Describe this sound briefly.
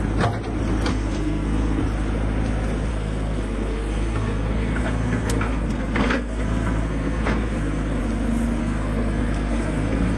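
Caterpillar hydraulic excavator's diesel engine running steadily under load as its bucket pushes and rakes through brush, with irregular sharp cracks of branches snapping and breaking.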